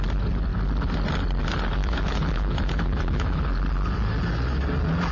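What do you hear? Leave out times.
Mitsubishi Lancer EX turbo rally car's turbocharged four-cylinder engine running hard at speed on a gravel road, its pitch rising and falling with the throttle, with a constant roar of tyres on gravel and many sharp pings of stones striking the car.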